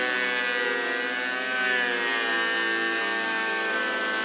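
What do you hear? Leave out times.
Benchtop thickness planer running and cutting a board as it feeds through: a loud, steady motor whine over the cutterhead's noise, its pitch sagging slightly for a moment under the load of the cut.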